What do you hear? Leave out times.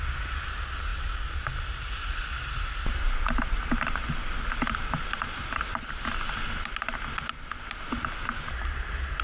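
Steady rushing noise of a flooded river in heavy rain, with low wind rumble on the microphone.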